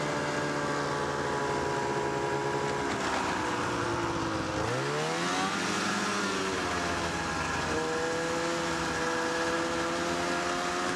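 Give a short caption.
Snowmobile engine running under way, its pitch dipping and climbing again several times as the throttle is eased off and opened up.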